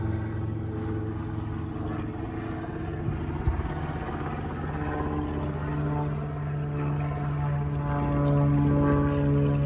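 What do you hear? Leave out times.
A steady engine drone made of several held tones.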